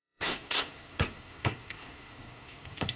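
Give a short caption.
Plastic battery-pack casing handled and pried apart by hand.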